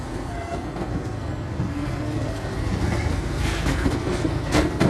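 Low steady rumble of an idling vehicle engine, with a few sharp knocks and clatters from about three and a half seconds in as a car door is opened.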